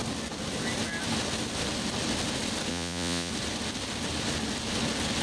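Steady road and engine noise inside a moving car, with wind rushing against it.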